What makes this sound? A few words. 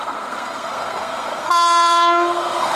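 train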